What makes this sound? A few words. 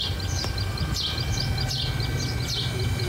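bird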